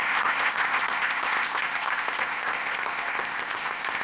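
Audience applause: many people clapping at a steady level throughout.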